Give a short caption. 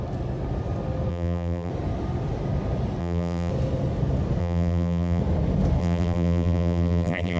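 Steady low rumble of engine and tyre noise inside a truck cab cruising at highway speed.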